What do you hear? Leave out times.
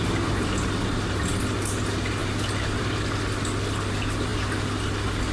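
Aquarium filter and air pump running: a steady low hum with faint trickling, dripping water.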